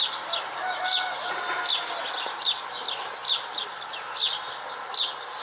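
A bird chirping over and over: a short, high, falling note about every three-quarters of a second, eight times in a row.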